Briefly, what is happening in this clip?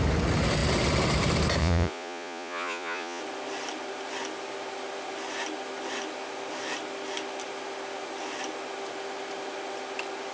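Industrial lockstitch sewing machine running, stitching through jacket fabric.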